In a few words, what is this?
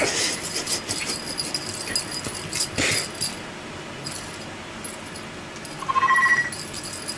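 cat toy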